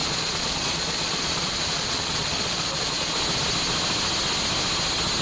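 Small brass single-cylinder model steam engine running fast: a loud steady hiss with rapid, machine-gun-like exhaust beats.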